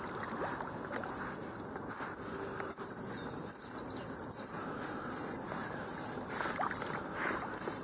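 Steady wash of water and wind at the surface. From about two to four and a half seconds in, a bird calls in a quick run of short high chirps, the loudest sounds here.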